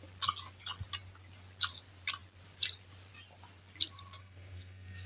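Close-miked eating sounds: wet chewing, lip smacks and sharp mouth clicks as rice with fried greens and potato curry is mixed by hand and eaten, about a dozen clicks scattered irregularly. A faint steady high whine runs underneath.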